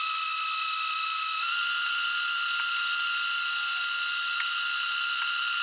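Metal lathe taking a roughing cut along a mild steel bar with a high-speed steel tool under power feed: a steady high-pitched whine that steps up slightly in pitch about one and a half seconds in.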